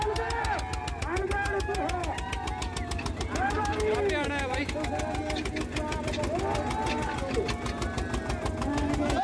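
Eicher 241 tractor's single-cylinder diesel engine running with a steady, even firing beat. Many voices of a crowd talk over it.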